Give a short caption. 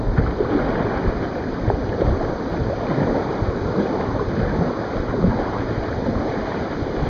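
Whitewater of a creek running high through an easy class III rapid, heard from a kayak: a steady rushing of water with a few brief splashes.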